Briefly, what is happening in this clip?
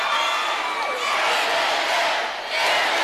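Large concert crowd cheering and screaming, with many high shrieks and whoops.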